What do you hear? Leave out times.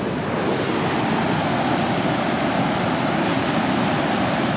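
Creek in flood.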